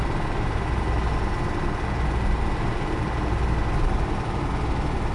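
Super 8 film projector running: a steady low hum with a faint high whine over a hiss.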